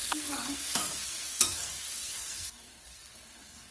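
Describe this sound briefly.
A spicy mala xiang guo stir-fry sizzling in a stainless steel frying pan as it is stirred with a metal spatula.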